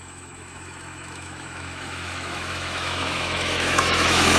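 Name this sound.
vehicle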